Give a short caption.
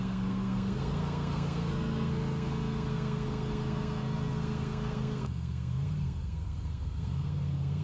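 Carbureted 357-cubic-inch Gen II LT1 small-block Chevy V8 running.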